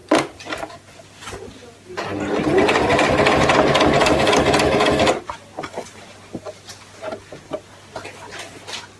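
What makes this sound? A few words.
sewing machine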